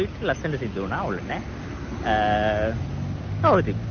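A man talking over a low hum of road traffic. About midway a steady pitched tone sounds for about half a second.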